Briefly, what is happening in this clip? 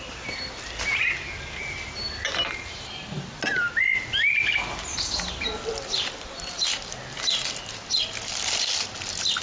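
Small birds chirping now and then, with a few sharp knocks and clinks of dishes set down on a table.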